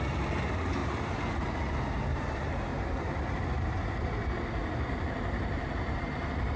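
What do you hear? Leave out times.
A fire engine's engine running as the truck pulls slowly out of the station bay.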